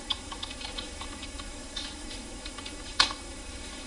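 Typing on a computer keyboard: a quick run of keystrokes, then one louder click about three seconds in.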